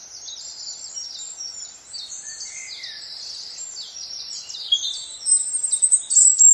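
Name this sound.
bird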